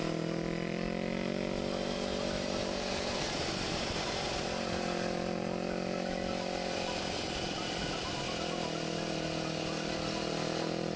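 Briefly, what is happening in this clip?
Motorcycle engine running at riding speed over a steady rush of wind noise, its note dropping off and picking up again several times as the throttle is eased and reopened.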